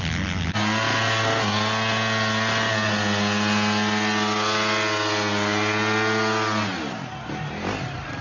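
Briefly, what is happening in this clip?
Dirt bike engine revving unevenly through a rut.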